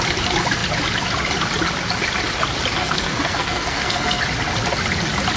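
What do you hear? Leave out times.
Shallow creek trickling over stones, a steady, quiet flow of water.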